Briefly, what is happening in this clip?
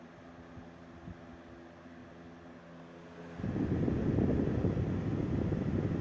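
Lasko 20-inch box fan running with a steady motor hum and rush of air.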